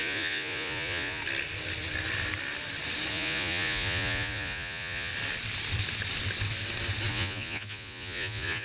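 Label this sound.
motorcycle engine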